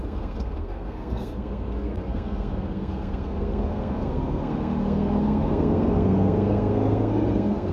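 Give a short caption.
Motorhome on the road: steady engine and tyre rumble.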